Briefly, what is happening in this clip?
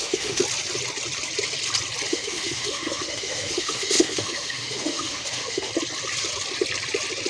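Steady trickle of water running in a small irrigation ditch.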